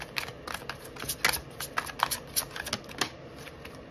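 A tarot deck being shuffled by hand: a quick, irregular run of soft card clicks and flicks, with a card drawn and laid down near the end.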